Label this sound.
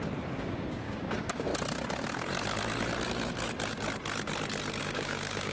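aircraft engine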